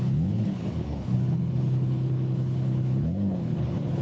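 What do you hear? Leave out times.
Performance car engines revving and accelerating away one after another, the pitch climbing and dropping through gear changes.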